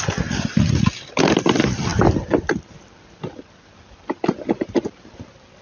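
Close handling noises as a jig and rod tip are worked in the hands: a run of rustles and clicks, loudest about a second in, then a few scattered faint clicks.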